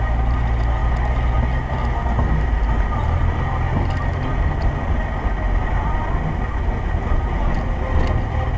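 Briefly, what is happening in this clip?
Vehicle driving slowly on a dirt road, heard from inside the cabin.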